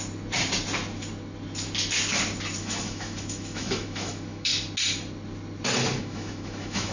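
Cardboard shipping box being opened and handled, with the end flap pulled open and an inner box slid out. It gives a string of short scrapes, crinkles and knocks, the loudest about five and a half seconds in, over a steady low hum.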